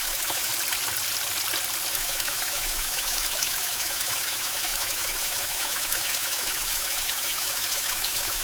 Yùshǐ Road, Wugu District, New Taipei City - Water
3 July 2012, ~17:00